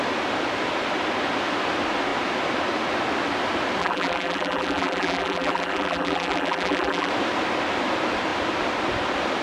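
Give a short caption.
Whitewater rapid rushing steadily: the constant churning noise of a river wave and the white water around it.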